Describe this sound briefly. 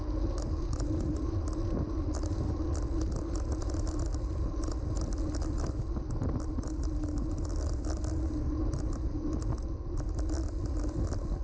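Steady low rumble of wind buffeting the microphone and tyre noise from a road bicycle riding on pavement.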